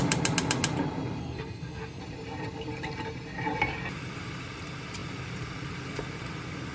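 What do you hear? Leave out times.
Ramen broth boiling in a shallow pan on a gas burner, a steady bubbling noise, with chopsticks stirring the noodles.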